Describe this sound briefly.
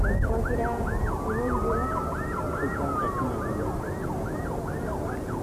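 Sirens sounding together.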